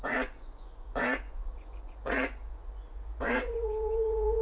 While a hen mallard guards her ducklings in the middle of my pond 2 cats argue. They might have been responsible for the losses to the brood over this week.